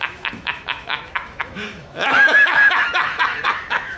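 A man laughing hard in rapid staccato bursts, about six a second, breaking into a louder, higher-pitched laugh about two seconds in before falling back to short bursts.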